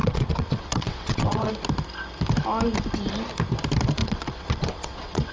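Computer keyboard typing: rapid, irregular key clacks as a line of code is entered.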